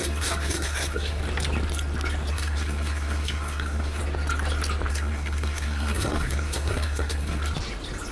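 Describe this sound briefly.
Close-up eating sounds: instant noodles being slurped and a metal fork clinking against a ceramic bowl.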